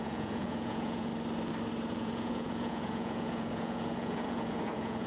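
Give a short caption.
John Deere 650 compact tractor's small three-cylinder diesel running hard at open throttle, driving a bush hog rotary cutter through dense overgrowth.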